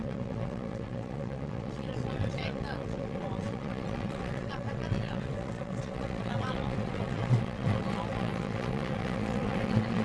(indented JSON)
{
  "title": "Porto, R.do Infante Dom Henrique - Electrico",
  "date": "2010-10-16 11:55:00",
  "description": "old tram line 1",
  "latitude": "41.14",
  "longitude": "-8.62",
  "altitude": "19",
  "timezone": "Europe/Lisbon"
}